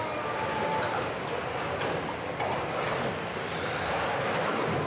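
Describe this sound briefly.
Electric RC touring cars racing in a large hall, their high motor whines rising and falling as they accelerate and brake.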